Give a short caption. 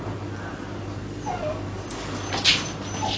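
A young dog whimpering faintly.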